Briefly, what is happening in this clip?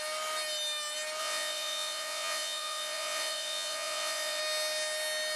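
A table saw cutting an MDF board along a sacrificial fence: a steady running whine that wavers in pitch over and over as the board is fed into the blade, with steadier stretches between.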